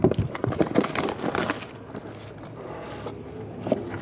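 Cellophane shrink wrap being torn and crinkled off a trading-card box. There is a dense run of sharp crackles for about two seconds, then quieter handling of the box and wrapper.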